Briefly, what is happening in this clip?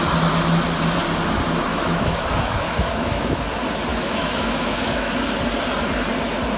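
Small high-wing propeller plane at take-off power rolling down the runway.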